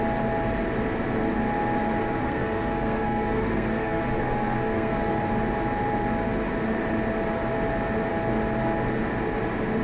Oslo, St Olavsgate, KUNSTINDUSTRIMUSEET
Norway, Oslo, museum, air conditioning, binaural